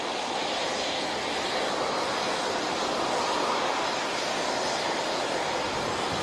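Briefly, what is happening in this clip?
Jet engines of Eurofighter Typhoon fighters running steadily as the jets taxi.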